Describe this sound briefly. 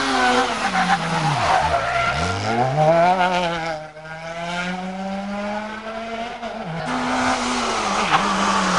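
Small rally hatchback engines, a Fiat Cinquecento among them, revving hard at full stage speed.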